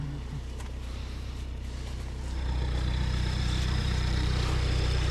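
All-terrain vehicle's engine idling steadily, growing louder about two and a half seconds in, with a faint high whine over it.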